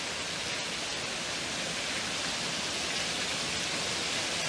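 Water pouring steadily in several streams from a ceiling and splashing into standing water on a flooded floor, the sign of a burst pipe above the ceiling.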